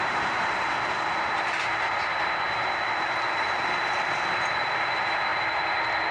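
Boeing 747's four jet engines running at low taxi power as the jet rolls slowly: a steady rushing hiss with a high whine held on one pitch.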